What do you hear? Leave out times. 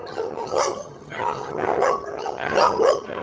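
Several dogs barking repeatedly.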